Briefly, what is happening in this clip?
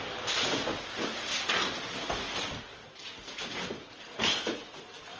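Burned wooden shelving and boards being dragged, scraped and knocked about, in irregular clattering bursts.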